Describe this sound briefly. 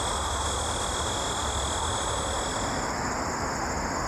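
Steady chorus of crickets and other singing insects: several high, continuous trills at different pitches layered together.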